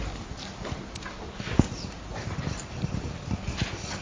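Scattered soft thumps and knocks with one sharper click a little before the middle: a roving hand microphone being carried up through the lecture theatre and handled as it is passed to a questioner.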